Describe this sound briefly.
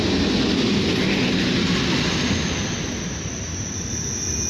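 EU07 electric locomotive and its passenger coaches rolling past while braking, with a high squeal from the wheels and brakes.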